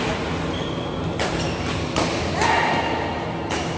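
Badminton rackets striking a shuttlecock during a rally: four sharp cracks at uneven intervals.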